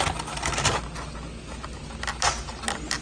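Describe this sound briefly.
Hot Wheels blister pack being torn open by hand: the plastic blister crackles and the cardboard backing card tears in several irregular bursts.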